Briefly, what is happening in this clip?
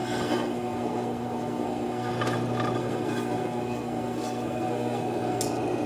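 A drill press running, its twist bit boring through 3/8-inch steel plate: a steady motor hum under the scraping of the cut.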